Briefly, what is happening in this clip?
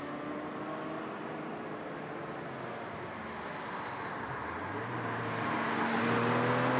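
Ferrari Testarossa flat-twelve accelerating hard toward and past, its note climbing steadily in one long pull and very loud.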